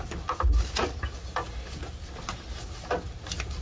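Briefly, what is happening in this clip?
Irregular faint plastic clicks and rubbing.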